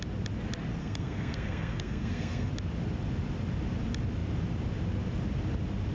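A run of sharp clicks, about three or four a second, that stop about halfway through as a list is scrolled down on a laptop. Under them runs a loud, steady, low rumble like air buffeting the microphone.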